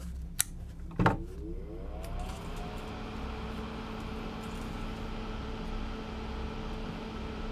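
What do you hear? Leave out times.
Two sharp clicks.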